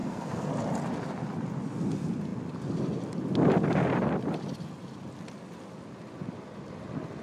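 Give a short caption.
Wind buffeting the microphone of a camera carried on a moving bicycle.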